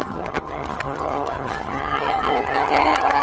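A softball team's players clapping and slapping high-fives, with sharp claps throughout. Excited voices cheer and shout over them, building from about halfway through.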